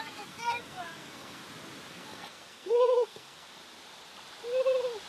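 Steady rush of a shallow rocky river running over stones and a small cascade. Brief voices near the start, then two short, hooting calls about two and a half and four and a half seconds in.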